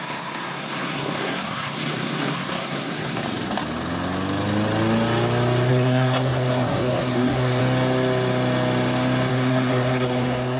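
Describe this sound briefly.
Small lawn mower engine on a homemade mower bike, running.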